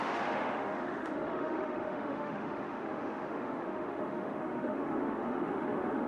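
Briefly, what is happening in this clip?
Jet airliner passing close by, its engines a loud steady rushing roar.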